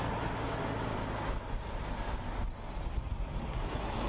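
Semi-truck hauling a shipping container, its diesel engine running with a steady low rumble as it drives slowly through a turn.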